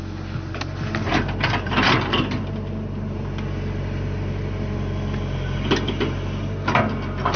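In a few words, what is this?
excavator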